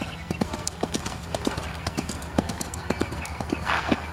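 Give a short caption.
Hoofbeats of a horse cantering on a sand arena and over jumps, scattered dull knocks with a few louder ones, over a steady low hum.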